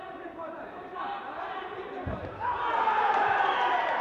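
Amateur boxing bout heard from ringside: hall ambience with a dull thud a little over two seconds in, then loud shouting voices from around the ring for the last second or so.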